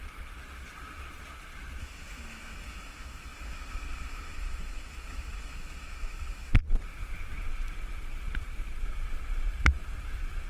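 River water rushing and splashing past boulders in a steady hiss, with a low rumble beneath it. Two sharp knocks about three seconds apart, the first more than halfway through.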